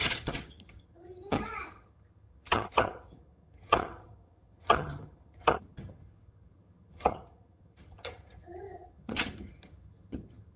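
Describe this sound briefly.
A chef's knife cutting through raw pumpkin and knocking on a wooden cutting board in a string of separate chops.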